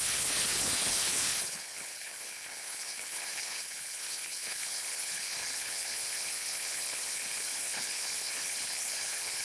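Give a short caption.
Homemade solid-fuel model rocket motor firing on a static test stand.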